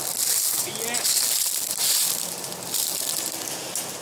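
Irregular bursts of rustling, crinkling noise, loudest in the first half, with a few faint voice-like sounds in between.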